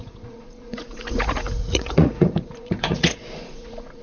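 A person chugging a drink from a bottle: a quick run of gulping swallows with liquid sloshing, starting about a second in and stopping after about two seconds.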